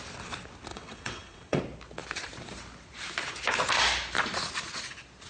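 Hardback picture book handled and a page turned: faint rustles and soft knocks, then a short sharp page flick about three and a half seconds in.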